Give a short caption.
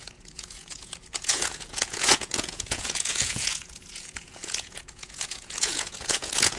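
Foil wrappers of Donruss basketball card packs crinkling and tearing as the packs are ripped open one after another, with the cards flicked through by hand.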